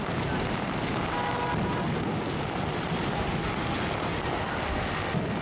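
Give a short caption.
Fireworks show bursting overhead: many shells going off close together, so their booms merge into a steady, loud rumble with no clear gaps between them.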